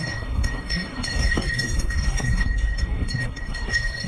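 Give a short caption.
Santa Cruz Nomad full-suspension mountain bike descending a dry dirt trail at speed: tyres crunching over dirt and small rocks, with continuous rattling and clattering from the bike as it bounces along. Heavy wind rumble on the camera microphone runs underneath.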